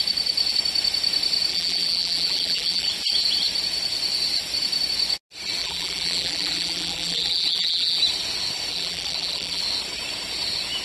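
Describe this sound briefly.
Natural outdoor ambience: a steady high chirring of insects such as crickets, with bursts of bird calls over it several times.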